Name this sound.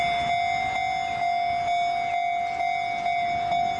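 crossing bell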